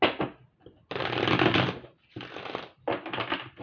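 A tarot deck being shuffled by hand: a sharp card slap about a quarter second in, then a shuffling burst of about a second and two shorter bursts after it.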